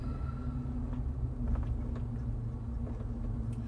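Steady low road and engine rumble inside the cabin of a large truck on the move.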